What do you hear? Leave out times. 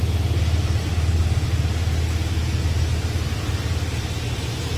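GE-built diesel-electric locomotive working hard as it pulls a passenger-style train away, a steady low engine drone with the carriages' wheels rolling past.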